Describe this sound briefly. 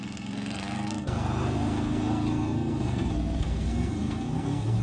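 Squatted pickup truck's engine revving up and down as it is driven hard through muddy standing water, with the spray splashing off the tyres.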